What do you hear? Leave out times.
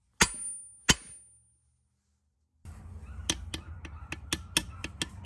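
Sharp metal taps and clinks of steel tools against a John Deere engine's cast-iron block, crankshaft and main bearing cap, coming at irregular intervals, several with a brief high ring, as the cap is worked into line.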